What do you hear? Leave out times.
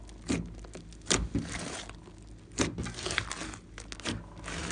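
Glossy slime being stretched, pulled apart and squished by hand, making sticky crackling and tearing sounds in irregular bursts.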